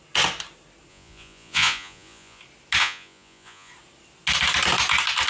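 Mechanical gaming keyboard keys clicking: three single keystrokes about a second apart, then a quick run of typing near the end.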